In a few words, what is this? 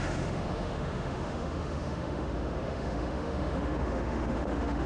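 road traffic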